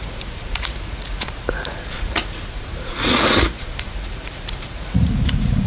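Small clicks and rustles of a first-aid dressing being handled and wrapped onto a hand, with one short loud rasp about three seconds in. Near the end a steady low rumble starts.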